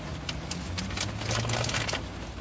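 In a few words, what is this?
vehicle engine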